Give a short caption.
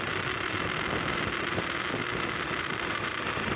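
Motorcycle engine running while riding, with wind and road noise over the microphone.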